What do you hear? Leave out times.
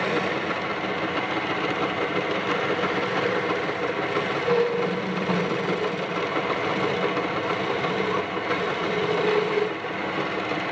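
Wood lathe running steadily while a hand chisel cuts and scrapes the spinning wooden spindle, turning its beads down to a smooth, plain shape.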